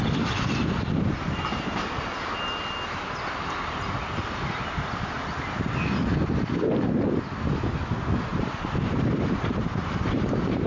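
DSB IC3 diesel multiple unit running as it pulls away along the tracks, a steady low rumble that grows louder about halfway through.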